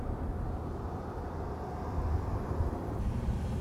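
Steady low rumbling noise with no distinct events, growing slightly louder about halfway through.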